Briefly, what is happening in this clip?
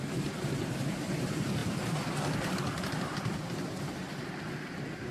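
Ride noise aboard a miniature railway train running along the track.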